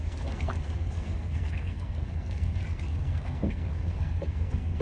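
Water lapping and trickling around a floating kayak, with small scattered splashes over a steady low rumble.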